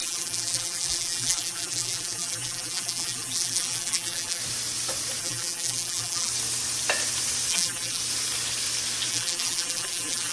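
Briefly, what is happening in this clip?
Pork patties frying in a hot cast iron skillet, a steady sizzle, just after being flipped. A few short sharp clicks sound over it.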